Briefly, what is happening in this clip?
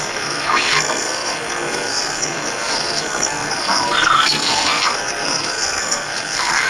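Wild bush ambience of insects chirping in a fast, steady pulse high up.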